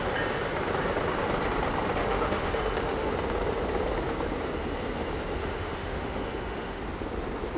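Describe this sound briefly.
Amtrak Pacific Surfliner passenger train, led by a diesel locomotive, passing on the coastal line.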